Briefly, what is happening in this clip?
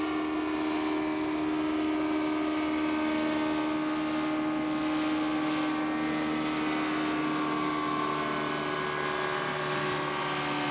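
Microlight trike's engine and propeller running steadily.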